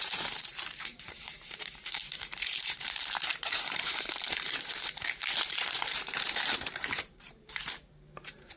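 Cellophane and paper wrapping of a trading-card rack pack crinkling and tearing as it is opened by hand and the cards are pulled out. The crinkling is dense at first and thins to a few quieter rustles about seven seconds in.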